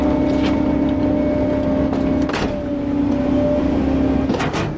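Rear-loader garbage truck's hydraulic packer running with a steady hum of engine and hydraulic pump as the sweep blade comes down over wooden furniture in the hopper, with a few sharp knocks.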